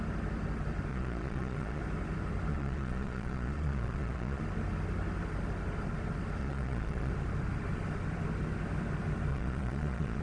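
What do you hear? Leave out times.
Car running with a steady low rumble of engine and road noise.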